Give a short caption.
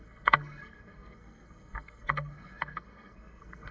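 Gear knocking and clanking against a fire engine's body and compartments: about six sharp knocks, each with a short ring.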